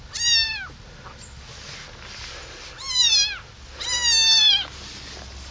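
Tiny tabby kitten meowing loudly: three high-pitched meows, each under a second long, at about a half, three and a half and four and a half seconds in, with a fourth beginning at the very end.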